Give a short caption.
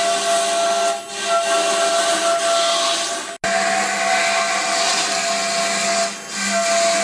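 A 13.5 kW air-cooled CNC router spindle whines steadily as its bit carves polystyrene foam turning on a rotary axis, with a loud hiss of cutting.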